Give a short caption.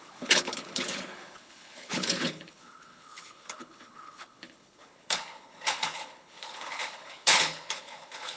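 Clanks, knocks and rattles of the thin sheet-metal parts of a small folding wood stove being handled and set in place, some with a short metallic ring.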